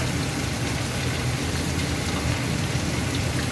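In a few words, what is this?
frying oil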